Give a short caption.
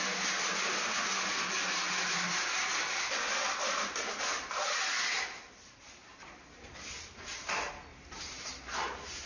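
Steel putty knives scraping wall putty across a plastered ceiling in quick, repeated strokes.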